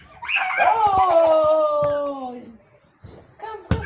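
A long, drawn-out vocal cry of about two seconds, slowly falling in pitch, during a peekaboo game. It fades to quiet, and a single sharp knock comes just before the end.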